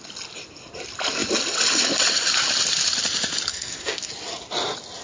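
A dog splashing through shallow water as it climbs out of a pond, a dense rush of splashing and sloshing lasting about three seconds, then a short splash near the end.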